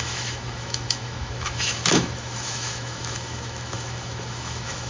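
A hard object knocks once on a tabletop about two seconds in, sharp and loud, after a click and a couple of faint ticks of handling. A steady low hum runs underneath.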